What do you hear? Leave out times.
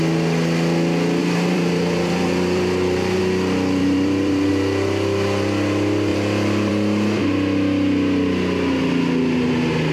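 Chevy S-10 pickup running on a chassis dyno, its drive wheels spinning the rollers during a dyno pull.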